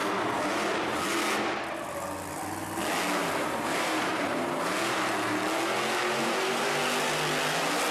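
Monster truck engine revving hard as the truck spins donuts. The revs drop briefly about two seconds in, then climb again and hold high.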